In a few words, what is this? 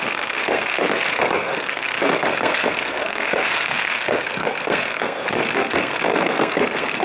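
fireworks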